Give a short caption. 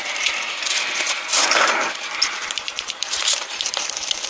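Ratchet clicking in quick runs while a 13 mm exhaust manifold bolt, loosened with penetrating fluid, is turned out, with short pauses and a few brief scraping noises between the runs.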